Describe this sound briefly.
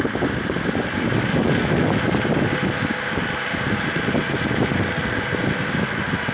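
Wind buffeting the microphone in uneven gusts, a rough, fluctuating rumble.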